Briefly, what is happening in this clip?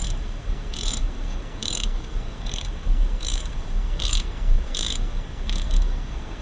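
Socket ratchet wrench turning a bolt on a motorcycle's front brake caliper.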